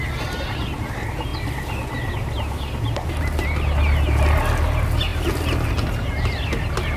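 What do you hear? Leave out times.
Rural outdoor ambience: small birds chirping throughout, with goats bleating.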